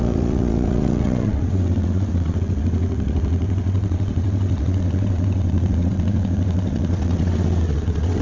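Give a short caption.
Can-Am XMR ATV's V-twin engine running up close at trail speed, its note rising and falling several times as the throttle is worked.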